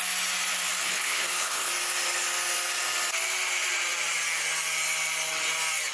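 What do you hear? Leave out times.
Angle grinder cutting sheet steel.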